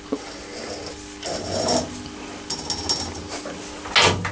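Lathe die holder being worked by hand to cut an M10 thread on a bar: faint metallic clicks and scraping, with a sharp knock about three and a half seconds in.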